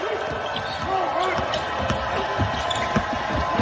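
A basketball bouncing on a hardwood court during live play, with scattered short thuds and faint voices calling out in a largely empty arena.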